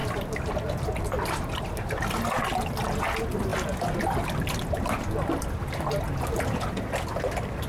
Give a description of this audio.
In a strong wind, there's waves on the lake. We are in the yacht club, near small boats called dinghies. Two children wait to board.